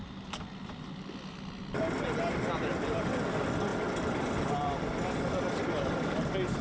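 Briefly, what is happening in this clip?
Outdoor field ambience.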